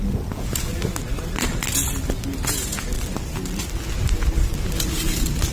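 Smouldering pile of dry grass and sweet potato vines burning, crackling with scattered snaps and one sharp pop nearly one and a half seconds in.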